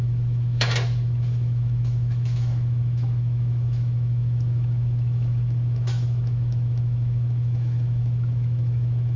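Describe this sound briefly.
Motor oil poured from a plastic quart bottle into a funnel in the engine's filler neck, with a few clicks and a short rustle of the bottle being handled. A steady low hum underlies it all and is the loudest sound.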